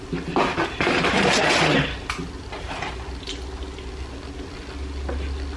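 Sounds of eating KFC fries by hand: a short rustle of the cardboard chip carton about half a second in, then soft chewing with a few small clicks over a low steady hum.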